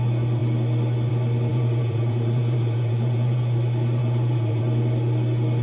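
Electric potter's wheel running with a steady low hum while the wheel head spins.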